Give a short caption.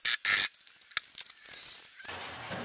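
Workshop handling noises: scattered small clicks and rustles.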